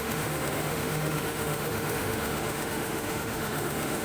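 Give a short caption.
An engine running steadily at idle.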